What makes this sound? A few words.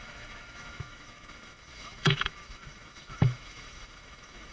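thump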